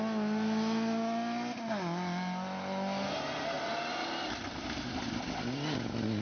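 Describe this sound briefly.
Rally cars driven hard through a corner one after another, engines revving high, pitch climbing through each gear and dropping at the changes.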